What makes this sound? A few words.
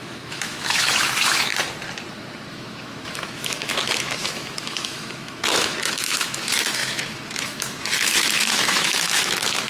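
plastic packaging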